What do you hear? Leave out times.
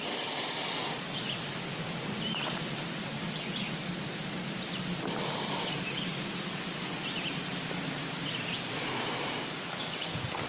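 A hiker walking a leaf-littered forest trail: faint footsteps and rustling.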